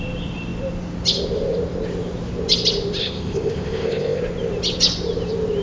Sound effects > Animals
Subject : Recording birds in front of my residency. Focusing on a small one about 10m away, he's the loudest peaks in the recording. Date YMD : 2025 July 02 06h15 Location : Albi 81000 Tarn Occitanie France. Sennheiser MKE600 with stock windcover P48, no filter. Weather : Small wind/breeze of air, grey sky 22° 84% humidity. Processing : Trimmed in Audacity. Notes : Tips : With the handheld nature of it all. You may want to add a HPF even if only 30-40hz.
Sennheiser, 81000, Single-mic-mono, France, Shotgun-mic, Shotgun-microphone, MKE600, July, Tarn, MKE-600, Hypercardioid, Tascam, morning, Occitanie, Albi, Bird, FR-AV2, City